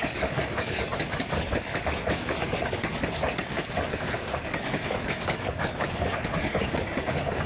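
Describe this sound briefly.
Loaded freight train of open gondola wagons rolling past on steel rails, a steady noise of wheels on track.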